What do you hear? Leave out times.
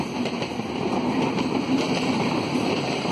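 Coaches of an AC express train rolling past at speed: a steady rumble with wheels clattering over the rail joints.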